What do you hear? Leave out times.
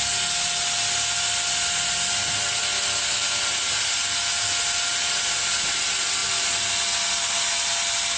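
Small angle grinder running steadily, its disc cutting into a black plastic motorcycle headlight visor: a constant whine over a steady hiss.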